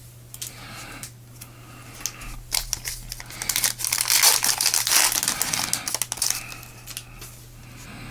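Wrapper of a football trading-card pack being torn open and crinkled by hand, loudest about halfway through with a sharp rip. Quieter rustling follows as the cards are handled.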